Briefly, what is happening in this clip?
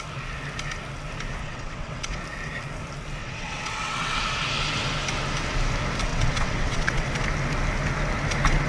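Recumbent bicycle riding along a wet paved path: tyre rolling noise and wind on the microphone, with a steady hum underneath.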